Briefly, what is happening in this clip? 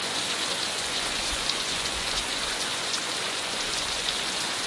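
Heavy rain falling steadily, dense with small sharp ticks of drops striking.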